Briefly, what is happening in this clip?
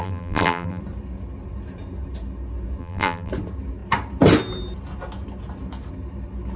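Scattered clicks and taps of cotton swabs being picked up off a plastic bathroom floor and dropped back into their container.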